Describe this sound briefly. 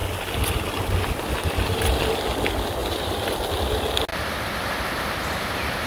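Bicycle tyres rolling on a gravel towpath, an even crunching hiss with a few faint clicks and some wind on the microphone.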